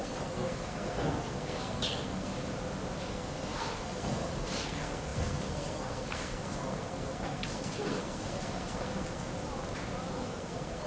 Quiet library ambience
Quiet university library, with only 10-12 people reading in silence. No voices, noise only from pen, page, book, chair and ventilation. Sometimes you can hear people outside talking and laughing.
Alterntive of my ambiance more noisy:
university, pen, ambient, soundscape, ambience, campus, background, library, page, book, field-recording, quiet